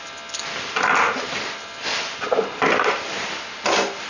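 Small spring clamps being clipped onto a wooden storage rack one after another: about four faint, short clacks of plastic against wood, the loudest about a second in.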